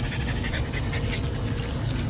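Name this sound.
dog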